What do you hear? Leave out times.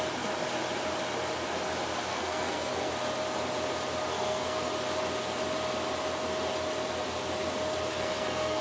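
Fishing boat's outboard engines running steadily while underway, a constant drone with a steady whine, mixed with the rush of wind and water.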